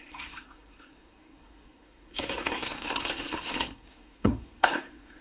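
Water running from a kitchen tap for about a second and a half, starting a little over one and a half seconds in, followed by two short knocks.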